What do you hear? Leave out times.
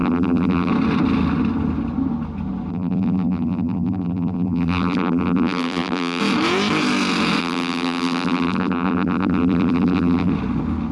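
2009 Holden Commodore with Kooks headers, a loud mid pipe and aftermarket mufflers, idling loudly through its exhaust.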